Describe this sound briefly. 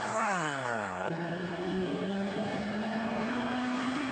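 Fiat Seicento rally car's engine revving hard and dropping again and again as it is driven flat out through tight chicanes, with tyres squealing at times. The sound jumps abruptly a few times where the recording is cut between camera positions.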